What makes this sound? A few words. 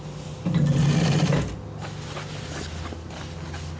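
sewing machine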